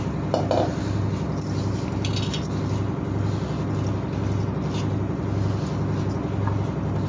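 Dry vermicelli being crushed and rubbed fine between the hands over a stainless steel plate: faint crackling with a few light clinks. Under it runs a steady low hum that pulses about twice a second.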